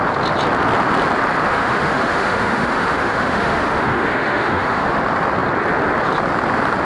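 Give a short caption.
Steady rush of airflow over a camera riding on a model aircraft in flight, with faint high ticks now and then.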